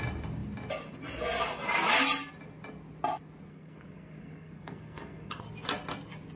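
Aluminium cooking pot and its lid being opened after steam (dum) cooking: a knock as the stone weight comes off the lid, then the metal lid scraping against the pot rim as it is slid off, and a short metal clink.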